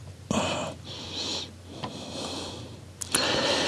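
A person breathing close to the microphone: several soft breaths, with a slightly louder intake near the end just before speaking resumes.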